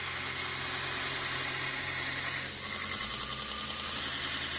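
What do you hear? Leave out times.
Belt grinder running while a knife blade held in a steel grinding jig is pressed against the sanding belt to grind the bevel: a steady motor hum under a harsh grinding hiss.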